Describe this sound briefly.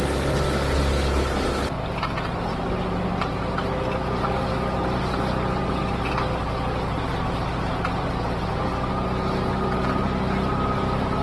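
A boat's motor running steadily under way at an even pitch.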